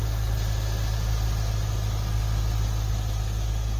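Stock 5.7-litre V8 of a 2002 Chevrolet Corvette C5 idling steadily with the hood open: a low, even hum, nice and quiet.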